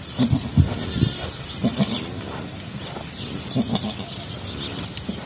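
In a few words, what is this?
goat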